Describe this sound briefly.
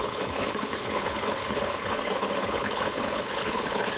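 Small belt-driven electric grain mill running under load, grinding dried corn kernels into meal, with a steady grinding rattle.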